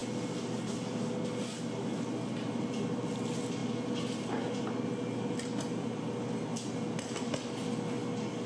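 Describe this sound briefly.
Bakery kitchen ambience: a steady machine hum with one constant tone under a dense rumble, with scattered knocks and clicks from the work.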